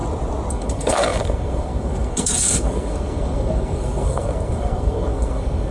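A metal shovel digging into a bag of compost mixed with clay balls: two short scrapes and crunches, about a second in and again just under two and a half seconds in.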